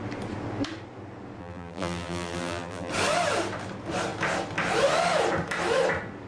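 Corded power drill driving a 2.5-inch screw into a pine 2x4, run in several bursts from about one and a half seconds in, the motor speeding up and slowing down between them.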